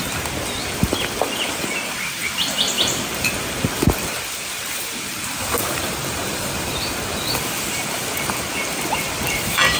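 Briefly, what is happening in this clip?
Steady hiss of light rain with a few short bird chirps, and several sharp clicks and knocks.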